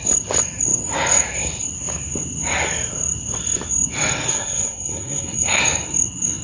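Crickets chirping in a steady, evenly pulsing high trill, with a few faint soft scuffs now and then.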